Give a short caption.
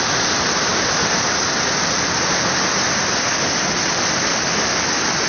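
Small waterfall pouring over rock, heard close up: a loud, steady rush of falling water.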